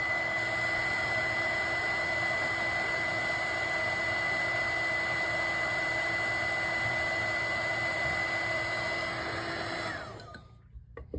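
Heat gun blowing hot air to melt the solder in a heat-shrink solder-seal wire connector: a steady rush of air with a high, even whine. About ten seconds in it is switched off and winds down, its whine falling, followed by a few light clicks.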